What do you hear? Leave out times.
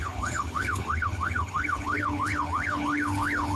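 A siren in a fast yelp.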